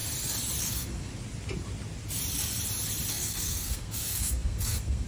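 Aerosol cooking spray hissing from the can in bursts: a long spray, a pause, another long spray, then a few short spurts near the end. It is being sprayed onto a hot campfire oven to season it.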